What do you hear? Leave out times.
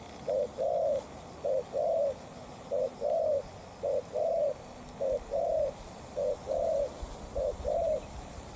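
Spotted dove cooing.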